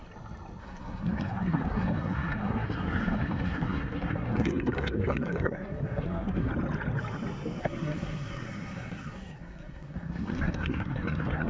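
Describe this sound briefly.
Scuba diver breathing through a regulator underwater.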